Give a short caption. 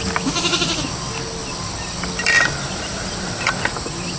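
Farmyard animal calls.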